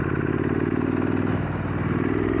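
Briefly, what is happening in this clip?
Triumph Scrambler 900's parallel-twin engine under way, its note rising and falling with throttle and gear changes.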